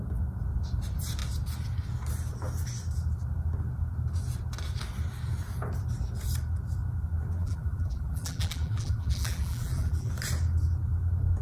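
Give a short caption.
Pages of a large art book being turned and handled by hand, paper rustling and flapping several times, over a steady low hum.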